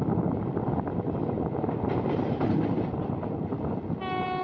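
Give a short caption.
Indian Railways passenger train running at speed, its wheels rumbling and clattering on the rails, heard from beside the coach.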